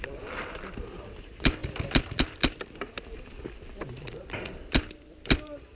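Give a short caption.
Replica guns in a skirmish game firing.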